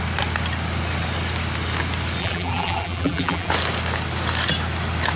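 Light handling noises from a toy-train locomotive's plastic truck and frame being moved about on bubble wrap: scattered small clicks and crinkles, the sharpest a little before the end, over a steady low hum.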